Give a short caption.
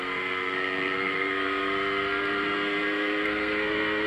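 Jawa Babetta moped's 50 cc two-stroke engine running under way with a high buzzing note that climbs slowly.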